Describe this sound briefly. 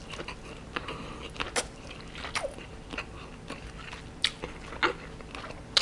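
Close-miked chewing of grilled mackerel and white rice.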